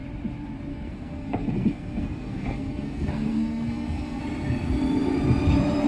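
Merseyrail electric train accelerating, its traction motor whine slowly rising in pitch as it grows louder, with a few clicks from the wheels over rail joints early on.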